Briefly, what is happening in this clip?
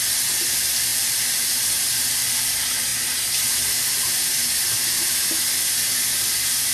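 Bathroom sink tap running cold water, a steady rushing hiss that starts suddenly and holds level while a face is rinsed.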